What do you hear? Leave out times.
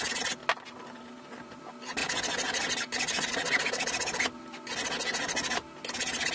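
Flat hand file rasping across a metal rod clamped in a bench vise, in several runs of strokes separated by short pauses.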